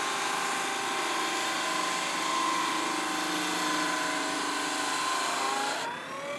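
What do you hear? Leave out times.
HireTech HT8-1 drum floor sander's brushed motor spinning up in a rising whine and running steady at its 3200 RPM setting.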